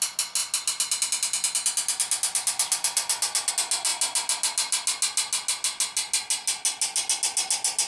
Calle Calvario, Guadalest, Alicante, Espagne - Castel de Guadalest - Espagne - Tourniquet métallique
Castel de Guadalest - Province d'Alicante - Espagne
Tourniquet métallique
Zoom F3 + AKG 451B